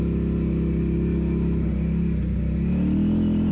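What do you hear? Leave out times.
KTM 950 Super Enduro's V-twin engine running under way.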